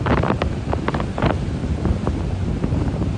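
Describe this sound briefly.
Strong wind buffeting the microphone over waves breaking on a beach, as a steady rumble with a few short, sharp bursts of noise scattered through it.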